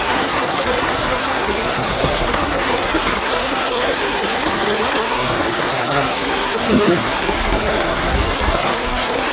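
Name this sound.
river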